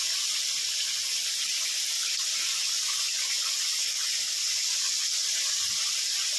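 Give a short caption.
Water running steadily from a tap into a sink.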